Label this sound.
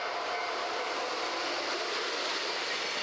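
level crossing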